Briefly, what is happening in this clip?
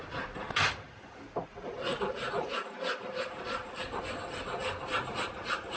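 Belt grinder running steadily with a steel blade pressed against the belt.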